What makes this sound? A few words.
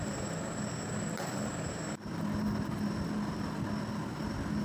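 room noise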